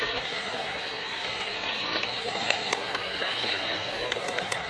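HO-scale model train running along its track, heard from a camera riding on it: a steady rushing noise of wheels and motor, with a few sharp clicks, most of them in the second half.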